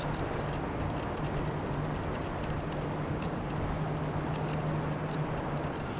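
Outdoor city ambience at night: a steady low hum under a haze of noise, with irregular light ticking and clicking throughout.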